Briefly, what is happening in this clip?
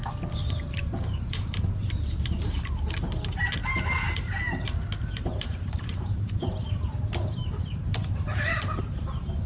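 Outdoor yard sounds: chickens clucking now and then.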